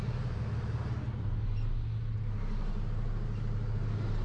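Delivery truck's engine running steadily with a constant low drone, heard from inside the cab.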